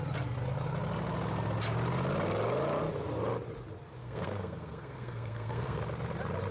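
Rock-crawler off-road buggy's engine revving as it crawls over boulders. The pitch climbs for about two seconds, falls back about three seconds in, and rises again briefly near the middle.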